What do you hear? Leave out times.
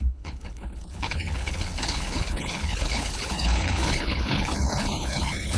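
Road bike's 9-speed chain running over the chainring and cassette as the cranks are turned with the rear wheel spinning free in top gear.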